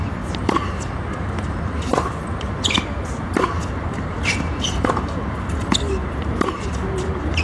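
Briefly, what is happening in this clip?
Tennis balls struck by rackets and bouncing on a hard court during a baseline rally.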